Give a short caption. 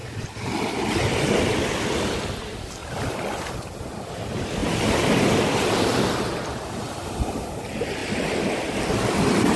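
Small sea waves lapping and washing up a sandy beach.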